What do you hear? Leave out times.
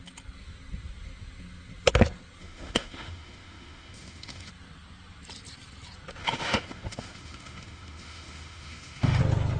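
Small metal motorbike parts and hand tools clinking and tapping now and then, some with a brief metallic ring.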